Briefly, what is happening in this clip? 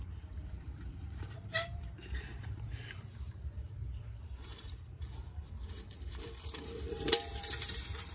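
Metal bucket being lifted off embers with a hook and set down, giving a few sharp metallic knocks that ring briefly.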